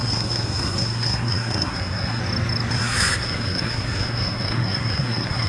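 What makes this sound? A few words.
cricket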